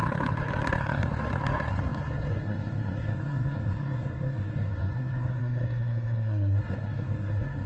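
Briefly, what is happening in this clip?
Bajaj Avenger motorcycle's single-cylinder four-stroke engine running under way, its pitch climbing steadily as the bike accelerates.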